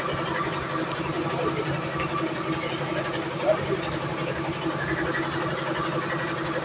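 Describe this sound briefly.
A steady engine drone runs throughout.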